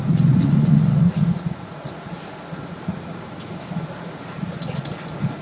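Metal nail file rasping across fingernails in quick back-and-forth strokes, several a second, in a few short runs with pauses between.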